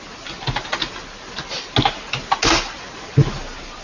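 Typing on a computer keyboard: a quick run of separate keystrokes, with one louder stroke a little past halfway.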